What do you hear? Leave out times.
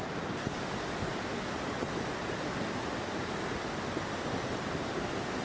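A big river in flood, brown with landslide mud, rushing fast with a steady, loud roar of water.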